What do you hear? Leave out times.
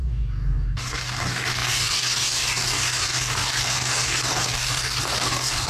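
A cha-om and egg omelette sizzling in hot oil in a frying pan, with a spatula scraping and clicking against the pan now and then.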